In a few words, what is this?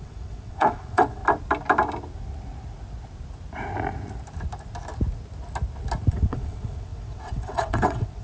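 wood knocking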